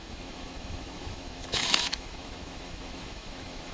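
Low wind rumble on the microphone, with one short, sharp noise about two seconds in.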